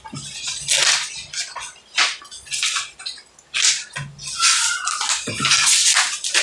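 Ballpoint pen scratching on paper in short, irregular strokes while signing a stack of documents, with sheets of paper rustling; a longer rustle of a page being turned comes about four and a half to five and a half seconds in.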